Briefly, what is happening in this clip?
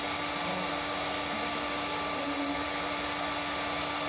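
Electric heat gun running steadily: a constant rush of blown air with a steady low hum. It is heating arrow shafts so they can be straightened.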